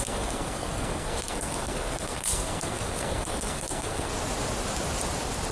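Small campfire of dry twigs and birch bark crackling, with irregular sharp pops and one louder pop about halfway through.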